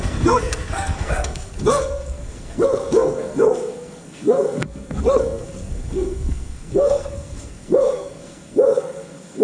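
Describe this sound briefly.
A dog barking over and over.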